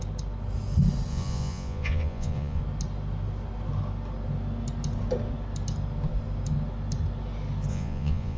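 Computer keyboard keys and mouse buttons clicking irregularly, a dozen or so short sharp clicks, over a steady low hum. A dull low thump about half a second in is the loudest sound.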